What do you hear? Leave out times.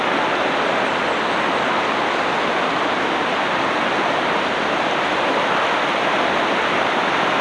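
Fast river water rushing over rocks in white-water rapids: a loud, steady rush of water.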